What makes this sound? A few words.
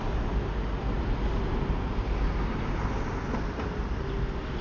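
car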